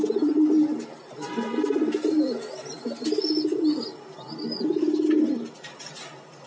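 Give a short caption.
Domestic pigeons cooing in a loft cage.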